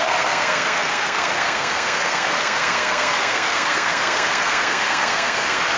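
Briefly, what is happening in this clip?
Large concert audience applauding steadily.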